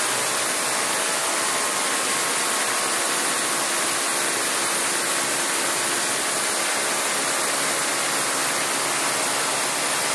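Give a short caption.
Single-cylinder Briggs & Stratton lawnmower engine running wide open on oxygen and fuel with no throttle butterfly: a loud, steady high-revving howl with a strong hiss.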